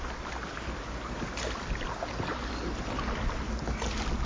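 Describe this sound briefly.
Kayak paddles dipping and splashing in river water, irregular strokes over a steady wash of moving water, with wind rumbling on the microphone.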